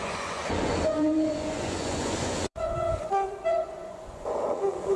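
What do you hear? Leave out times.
British passenger trains sounding two-tone horns: repeated high–low blasts in several clusters, with the rumble and wheel clatter of passing trains between them. There are abrupt breaks where one clip cuts to the next.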